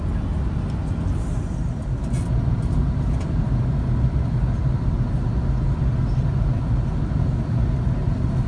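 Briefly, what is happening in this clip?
Steady low drone inside the economy cabin of an Airbus A340-300 in flight: the rumble of its four CFM56 engines and the airflow over the fuselage.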